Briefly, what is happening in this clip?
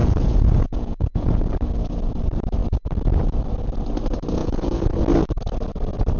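Dirt bike engine running loud under way.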